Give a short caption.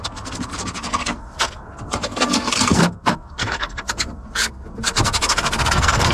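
Metal scraping, rubbing and knocking as an aluminium dash panel is pried and worked loose from an off-road buggy's tube frame.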